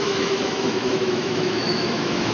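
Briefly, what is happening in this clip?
205-series electric commuter train pulling into a platform and slowing, with the steady running noise of the cars passing close by. Whines fall in pitch as it brakes.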